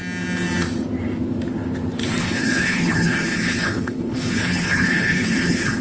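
Battery face massager's small electric motor buzzing, running off 5 V USB power in place of its two batteries, which makes it run faster. A higher whine above the steady buzz drops out about a second in and again near two-thirds of the way, then returns each time.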